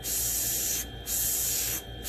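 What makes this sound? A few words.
airbrush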